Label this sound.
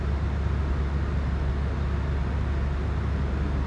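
background noise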